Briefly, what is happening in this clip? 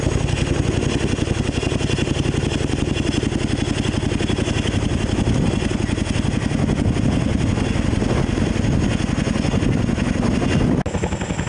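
Boeing CH-47 Chinook tandem-rotor helicopter hovering: a loud, steady, rapid rotor beat with its twin turboshaft engines running.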